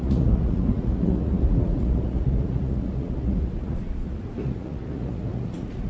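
A low, rumbling noise with a hiss over it, like distant thunder and rain, that swells in at the start and fades away near the end, with a couple of faint crackles.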